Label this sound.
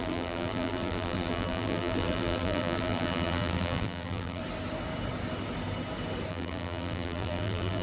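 machinery hum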